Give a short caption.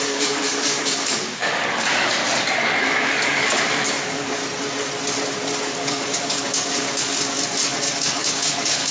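Chain-link fence making machine running.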